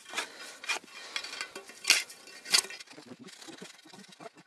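Ice chisel striking and chipping the ice at the edge of a fishing hole to widen it: about five sharp knocks in the first three seconds, the loudest about two seconds in, then softer scraping and crunching of ice.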